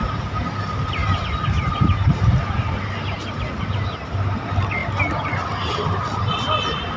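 Birds chirping in short, quick calls, several times over, above a steady low rumble.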